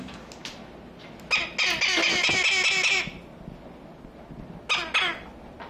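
A parrot gives one loud, harsh, buzzing call of about a second and a half, then two short calls of the same kind near the end.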